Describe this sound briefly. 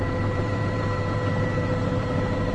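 Steady drone of a helicopter's engine and rotor, heard from inside its cabin, holding a few fixed tones throughout.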